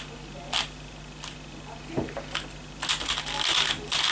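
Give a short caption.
Plastic 3x3 speed cube being turned by hand, its layers clicking and clattering.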